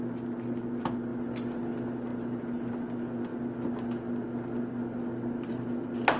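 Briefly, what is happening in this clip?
Sharp plastic clicks and snaps from an HP DV7 laptop's plastic screen bezel as it is pried off the display lid, its retaining clips letting go.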